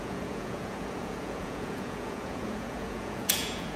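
Steady fan-like background hiss, with one sharp click about three and a half seconds in as a clamp fixture insert is handled and fitted into an orbital pipe-welding head.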